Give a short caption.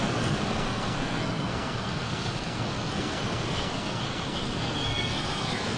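Ocean waves breaking and washing on the shore in a steady rush.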